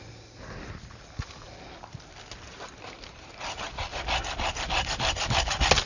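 Hand pruning saw cutting epicormic shoots off an oak trunk: quick back-and-forth strokes, about five a second, starting about three and a half seconds in, after a few faint rustles and clicks among the branches.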